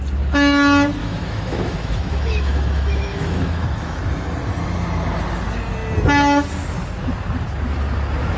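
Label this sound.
vehicle horn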